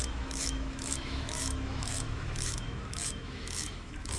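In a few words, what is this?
fishing reel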